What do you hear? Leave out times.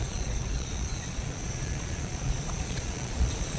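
Eating by hand: scattered soft clicks and smacks of chewing, and fingers working wet soaked rice, over steady outdoor background noise with a thin high-pitched hum.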